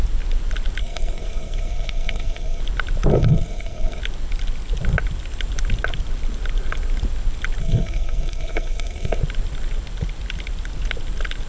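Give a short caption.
Underwater ambience.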